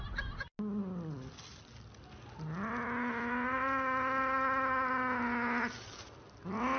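A cat making long, low, drawn-out yowls: a short falling one, then one held steady for about three seconds, then another starting near the end.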